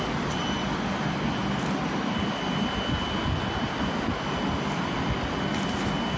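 Steady low rumble of a Shinkansen train approaching along the platform track, with a faint steady high tone over it.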